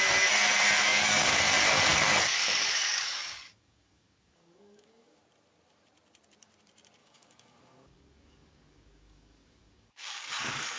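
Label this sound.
power tool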